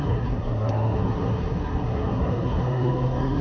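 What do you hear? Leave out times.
Classic Porsche 911's air-cooled flat-six engine heard from inside the cabin on a track lap.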